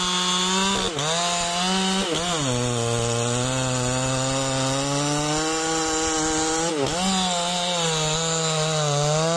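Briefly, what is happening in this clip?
Makita EA7900 79cc two-stroke chainsaw running at full throttle, cutting through a large log, its pitch dipping each time the chain bogs in the wood.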